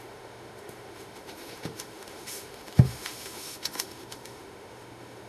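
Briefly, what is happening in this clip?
Scattered light clicks and knocks from hands handling things on a lab bench.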